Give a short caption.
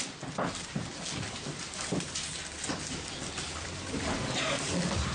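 Soft paper rustling and light handling knocks at a pulpit over room tone.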